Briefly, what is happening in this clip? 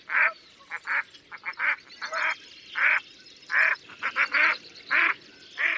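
Redhead duck (Aythya americana) calling.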